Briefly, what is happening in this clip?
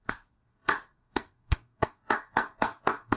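A slow clap from one pair of hands.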